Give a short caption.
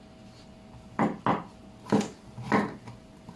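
Kitchen knife chopping king oyster mushrooms on a wooden cutting board. A few slow single cuts come first.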